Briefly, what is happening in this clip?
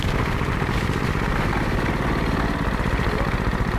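Motor scooter engine running steadily while it is ridden over a dirt road, with a few short knocks scattered through.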